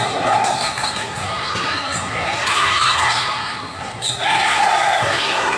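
Basketball game on a hardwood gym floor: sneakers squealing in short glides as players cut and stop, and a basketball bouncing, with voices mixed in.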